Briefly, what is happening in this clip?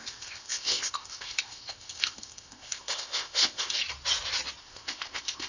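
Close-up eating sounds: chewing and lip-smacking on braised meat and rice, with many short wet clicks and a few louder sucking stretches.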